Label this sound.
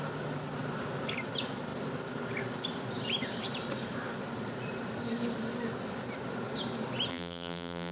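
cricket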